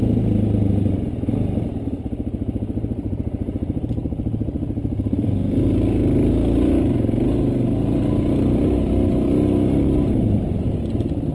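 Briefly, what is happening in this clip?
Off-road vehicle's engine running while being ridden on a trail, its pitch rising and falling as the revs change.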